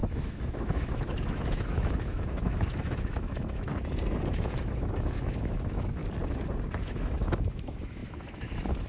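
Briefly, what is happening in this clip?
Wind buffeting the microphone over water rushing and splashing along the hull of a sailing proa heeled over at speed.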